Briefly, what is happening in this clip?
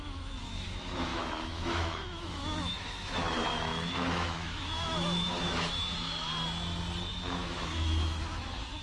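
FlyWing FW450 V3 RC helicopter in fast flight: a steady high-pitched motor and rotor whine that wavers slightly in pitch, with the sound swelling and fading several times as it is pushed through passes.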